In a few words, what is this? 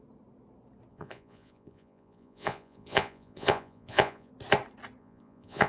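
kitchen knife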